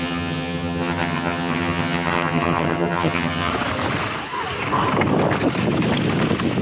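Rushing wind noise buffeting the microphone during a fast descent, with a rough rumble and scattered knocks and rattles throughout, and a few brief rising and falling whines.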